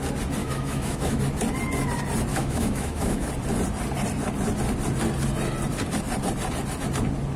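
Microfibre cloth rubbed quickly back and forth against the plastic lower cover of a car's front bumper, a dry scrubbing sound of many short strokes. It is wiping off dirt before epoxy putty is applied.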